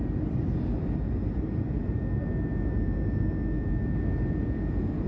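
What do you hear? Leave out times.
Steady cabin noise inside an Airbus A320 descending on approach: the constant roar of the jet engines and airflow.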